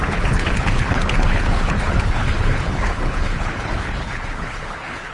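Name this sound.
applause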